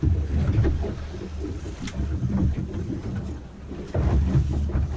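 Wind buffeting the microphone in gusts, a heavy low rumble that eases off in the middle and comes back strongly near the end, over the wash of choppy sea around a small fishing boat.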